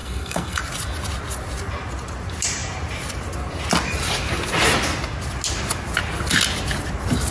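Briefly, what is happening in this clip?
Scattered sharp plastic clicks and taps, about six in all, as a flathead screwdriver pries open the locking clips on ignition coil wiring connectors, over a steady low hum.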